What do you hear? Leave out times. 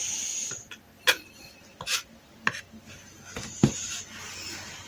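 A paintbrush working acrylic paint.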